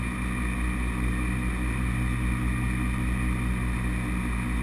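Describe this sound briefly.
Paramotor's engine and propeller running steadily in flight.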